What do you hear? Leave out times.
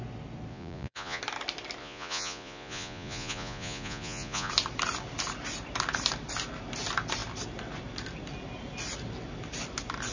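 Aerosol spray paint cans hissing in many short, quick bursts with brief gaps as paint is sprayed onto a board.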